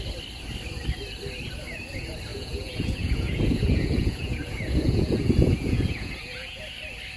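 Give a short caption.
Small birds chirping and twittering over a steady, evenly pulsing insect trill.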